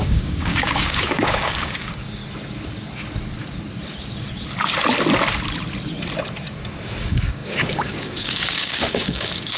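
A hooked bass splashing at the water's surface while being reeled in: three bursts of splashing, the loudest near the end as the fish is lifted from the water.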